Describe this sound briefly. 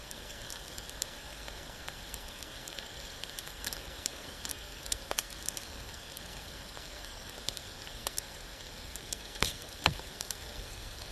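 Rain falling: a steady hiss with irregular sharp drops and drips landing close by.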